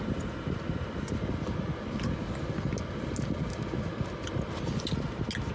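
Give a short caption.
Steady low rumble inside a car cabin, with a few faint clicks and rustles as a paper box of chicken nuggets is handled.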